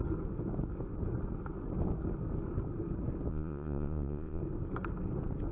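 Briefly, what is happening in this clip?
Steady wind rumble on a bike-mounted camera's microphone, mixed with tyre noise on tarmac, as a road bicycle climbs at a slow pace; small clicks and rattles come through now and then.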